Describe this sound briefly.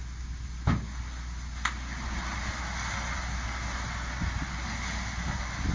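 Building fire being fought with a fire hose.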